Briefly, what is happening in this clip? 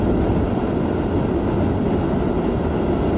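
Category 4 hurricane winds and driving rain: a loud, steady rush of wind with no let-up, deepest in the low end.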